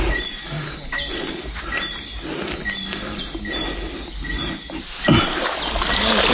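Night insects calling: a steady high-pitched trill with short chirps repeating. A sharp knock comes a little over five seconds in, then rustling handling noise near the end.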